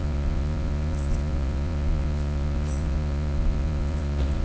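Steady electrical mains hum with a ladder of even overtones, with a faint short knock about four and a half seconds in.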